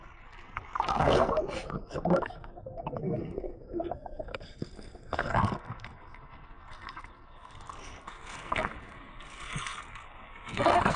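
Water sloshing and gurgling, with louder surges about 1.5, 5.5 and 10.5 seconds in.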